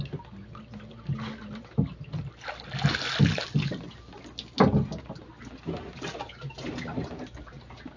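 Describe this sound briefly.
Water splashing and sloshing with scattered knocks and thuds.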